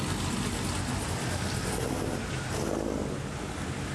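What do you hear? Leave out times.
Pickup truck engines running, a loud steady low rumble.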